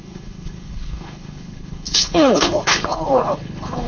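Sharp cracks of a wooden stick striking a person, the first about two seconds in and a second just before three seconds. Each is answered by a man crying out in pain, his voice falling in pitch, over a steady low hum.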